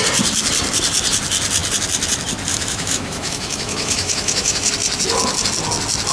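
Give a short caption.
Coarse salt sprinkled by hand onto raw sweetbreads and a wooden cutting board: a faint, dense run of tiny ticks as the grains land.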